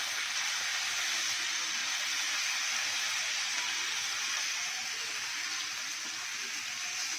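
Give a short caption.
Ginger-garlic paste sizzling in hot oil on a flat tawa as it is stirred with a wooden spatula: a steady frying hiss that gradually gets quieter as the paste sautés toward light brown.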